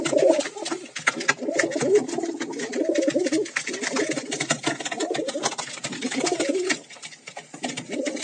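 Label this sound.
pigeon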